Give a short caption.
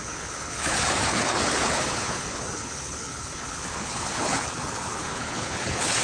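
Sea waves washing onto the shore.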